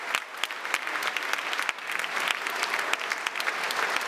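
Audience applauding: many people clapping at once in a dense, continuous patter, swelling slightly near the end.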